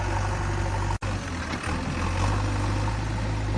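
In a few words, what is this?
engine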